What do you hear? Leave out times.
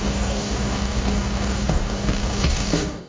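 Steady mechanical hum and rumble of laundromat washing machines running, with a couple of faint clicks.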